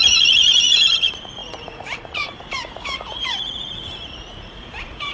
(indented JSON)
{
  "title": "United States Minor Outlying Islands - Laysan albatross dancing ...",
  "date": "1997-12-27 11:15:00",
  "description": "Laysan albatross dancing ... Sand Island ... Midway Atoll ... calls and bill clapperings ... open Sony ECM 959 one point stereo mic to Sony Minidisk ... warm ... sunny ... blustery morning ...",
  "latitude": "28.22",
  "longitude": "-177.38",
  "altitude": "14",
  "timezone": "Pacific/Midway"
}